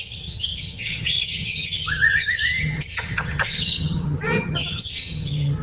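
Indian ringneck parakeets chattering and chirping continuously in high, scratchy calls, with a short run of rising whistled notes about two seconds in and another pitched, gliding call a little after four seconds.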